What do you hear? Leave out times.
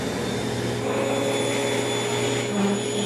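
Shop machinery motor running with a steady hum and thin high whine, like a vacuum-type dust extractor.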